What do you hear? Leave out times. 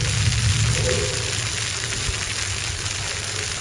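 Fish steaks sizzling on a hot flat-top griddle: a steady, even frying hiss.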